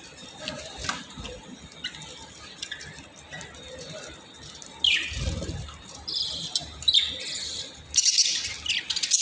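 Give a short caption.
A flock of budgerigars chattering.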